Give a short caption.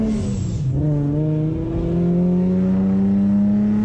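Supercharged Infiniti G35's V6 accelerating hard through several gears, the pitch climbing in each gear and dropping at each shift.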